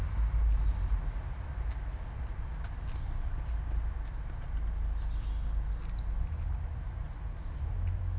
all the mornings of the ... - jul 5 2013 friday 07:09
5 July 2013, 07:09